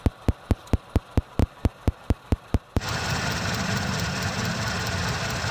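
A spark plug firing in open air while grounded against the engine, snapping sharply and evenly about four to five times a second. It shows the plug and its lead are working. About two and a half seconds in this gives way to the steady sound of the Suzuki Forsa engine running, with the snaps faint beneath it.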